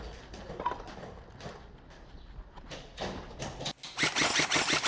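Scattered crunching steps over debris, then near the end a rapid burst of airsoft gun fire on full auto, about ten shots a second.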